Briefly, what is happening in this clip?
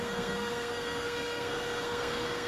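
Electric motor and propeller of an AXN Floater Jet RC plane in flight, recorded onboard: a steady, high whine under a rush of wind noise.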